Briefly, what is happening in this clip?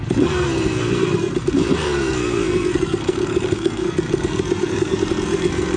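Dirt bike engine running at steady revs while riding.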